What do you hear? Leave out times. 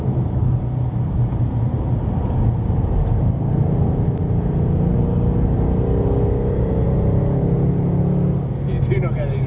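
Car engine running steadily at cruising speed with tyre and road noise, heard from inside the cabin, the engine note shifting a few times.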